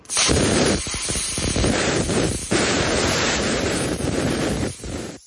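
BESTARC BTC500DP plasma cutter cutting through quarter-inch flat stock at 30 amps and 55 PSI air. It makes a loud hiss with irregular crackle that starts about half a second in and cuts off sharply near the end.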